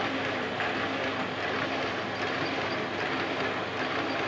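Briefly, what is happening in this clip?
Hamada 800 sheet-fed offset printing press running steadily while feeding and printing invitation sheets, a continuous mechanical sound of its rollers, grippers and sheet feed.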